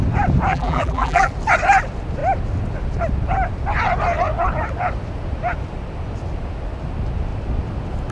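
Salukis yipping in a quick series of short, high calls that stop about five and a half seconds in, over wind rumbling on the microphone.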